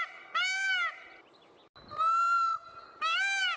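Peacock (Indian peafowl) calling: a run of short, arched, honking calls at about three every two seconds. Partway through, a short gap is followed by one longer, flatter call, and then the quick run of calls resumes.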